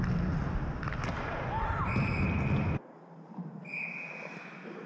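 A referee's whistle blown twice in steady high blasts, about a second each, one a little after two seconds in and the other about four seconds in. Low wind rumble on the camera microphone fills the first part and cuts off abruptly about three seconds in.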